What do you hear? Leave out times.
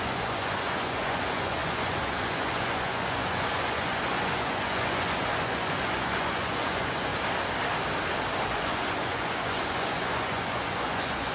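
Steady rain falling, an even hiss throughout.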